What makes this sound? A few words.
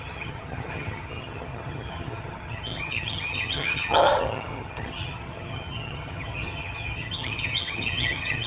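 songbird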